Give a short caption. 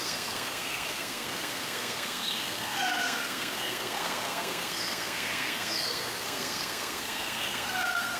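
Small birds chirping and calling, with many short, scattered notes over a steady background hiss.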